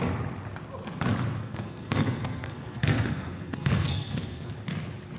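A basketball being dribbled on a hardwood gym floor, a bounce about once a second, each echoing in the hall. In the second half there are short high sneaker squeaks on the court.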